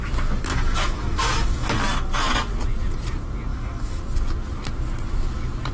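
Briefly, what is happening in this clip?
Stiff glossy trading cards being shuffled through by hand, sliding and flicking against one another in short rustles and clicks, over a low steady hum.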